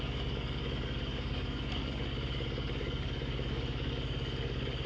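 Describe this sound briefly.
A sailboat's inboard engine running steadily at constant revs while motoring.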